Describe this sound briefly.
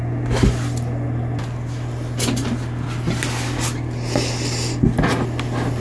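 Handling of a photobook: a few sharp taps and soft paper and cover rustles over a steady low hum.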